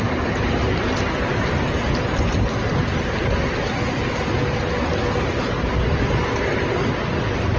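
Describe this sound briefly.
Steady low rumble of road traffic mixed with wind on the microphone, with no distinct events.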